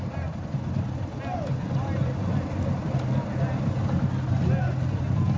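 A low, steady vehicle engine rumble that grows gradually louder, with faint voices in the background.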